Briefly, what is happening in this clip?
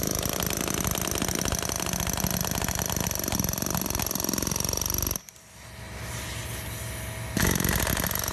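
Pneumatic air hammer with a chisel bit chattering against a pipe form set in a concrete floor, splitting the pipe.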